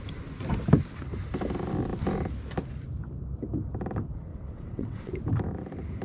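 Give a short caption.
Fishing gear worked by hand in a kayak: a fishing reel being wound and the rod handled, giving scattered sharp clicks and knocks.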